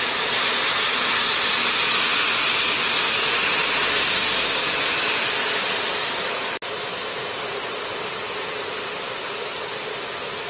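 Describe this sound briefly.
Heavy sudden downpour hissing steadily, mixed with the rush of the swollen, muddy river pouring over a weir.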